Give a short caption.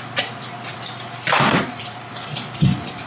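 Trading cards and rigid clear plastic top loaders being handled and sleeved on a table: scattered light clicks and plastic rustles.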